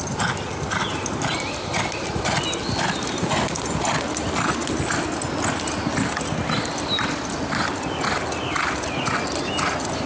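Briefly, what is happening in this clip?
Hoofbeats of a ridden reining horse on a soft dirt arena.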